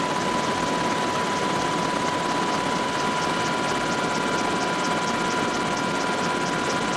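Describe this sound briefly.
Military helicopter in flight, heard from on board: steady engine and rotor noise with a high, steady whine running through it.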